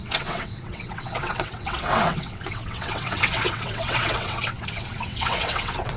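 Water splashing and trickling in a plastic bucket as a cloth is dipped in and squeezed out, in several irregular bouts.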